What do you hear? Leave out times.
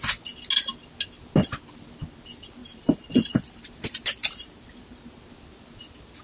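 Scattered light clicks and clinks, in small clusters, from an AR lower receiver and small parts being handled and set down on a bench mat.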